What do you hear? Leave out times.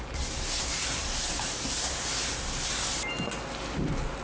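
A few clicks of a spatula scraping wet dough in a bowl.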